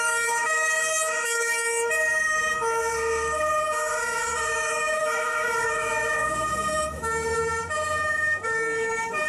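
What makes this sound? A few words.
siren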